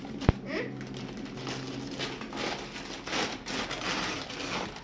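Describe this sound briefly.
Gift wrapping paper crinkling and tearing in short bursts as a large wrapped present is handled and ripped open by a small child.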